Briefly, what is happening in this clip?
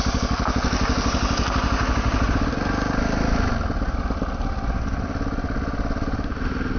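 Adventure motorcycle's engine running at a steady pace while riding on a wet gravel road, with tyre crunch on the gravel.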